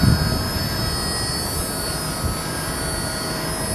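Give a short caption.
Blade mCPX BL collective-pitch micro helicopter in flight.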